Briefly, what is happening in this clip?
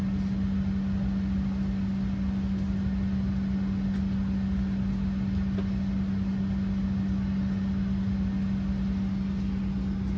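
Steady drone inside a Boeing 737-800 cabin at the gate with the engines not yet started: cabin ventilation airflow with a constant low hum, and a few light clicks and knocks.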